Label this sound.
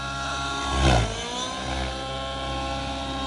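rc helicopter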